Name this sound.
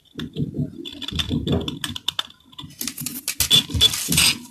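handling noise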